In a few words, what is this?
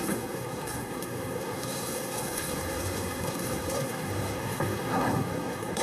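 frying pan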